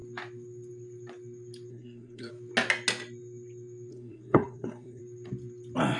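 A metal spoon clinking against ceramic tableware a few times, the loudest click a sharp knock about two-thirds of the way in, over a steady electrical hum. A short scraping noise comes near the end.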